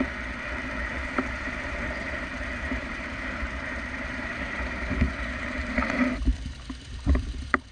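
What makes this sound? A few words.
motorcycle engine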